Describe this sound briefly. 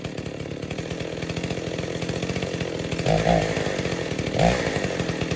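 Ported Dolmar 116si two-stroke chainsaw on a 25-inch bar, cutting through a large log at full throttle.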